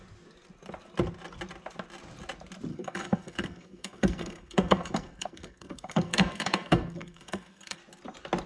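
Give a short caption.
Chain-style geode cracker biting into a geode: a run of irregular clicks and crunches.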